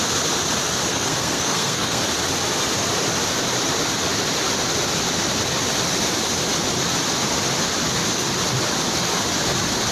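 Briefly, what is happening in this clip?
Steady rush of water from a mountain stream's waterfalls cascading over rocks.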